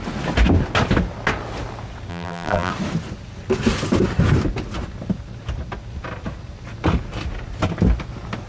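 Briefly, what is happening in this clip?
Cardboard boxes and stored junk being shoved aside and rummaged through.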